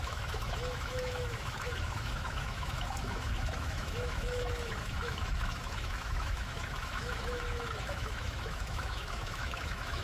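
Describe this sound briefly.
Small rock waterfall trickling steadily into a garden pond.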